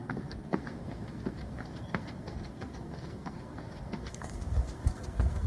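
Sneakers landing and scuffing on a concrete sidewalk in a quick, irregular rhythm of light taps as a person hops and twists through a ladder drill, louder near the end.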